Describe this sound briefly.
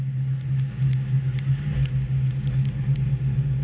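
Budapest HÉV electric suburban train running along the track, heard from the driver's cab: a steady low hum with wheel-on-rail noise and many small scattered clicks.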